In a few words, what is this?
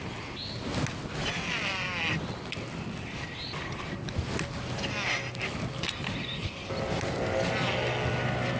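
motorboat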